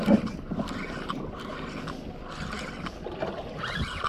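Water lapping and sloshing against the hull of a drifting panga, with a few sharp clicks over it.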